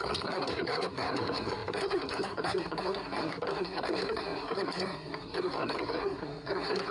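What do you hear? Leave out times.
A PVC pipe churning water in a plastic jar, giving a fast, steady run of knocks and rattles with swishing: calcium nitrate being stirred into water to make a cocopeat buffering solution.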